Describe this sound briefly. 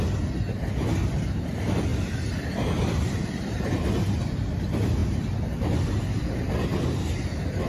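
Empty double-stack intermodal well cars of a freight train rolling past, their steel wheels clicking over the rail joints in a steady clickety-clack over a low rumble.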